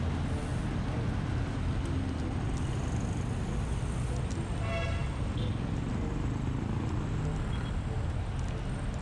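Steady wind rush and road noise on a camera microphone riding along on a bicycle through street traffic. A short vehicle horn toot sounds about halfway through.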